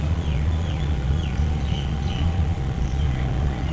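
Boat engine running with a steady low rumble and a faint hum, while a bird calls repeatedly with short falling chirps.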